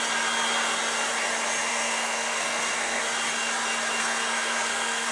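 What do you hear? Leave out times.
Handheld hair dryer blowing steadily: an even rush of air with a low, constant motor hum.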